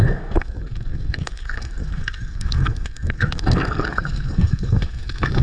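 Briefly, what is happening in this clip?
Water sloshing and gurgling with many irregular knocks and splashes, loud throughout.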